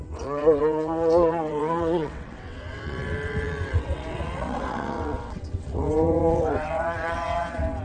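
Roped calves bawling: three long calls, the first wavering in pitch, the second fainter, the third the loudest.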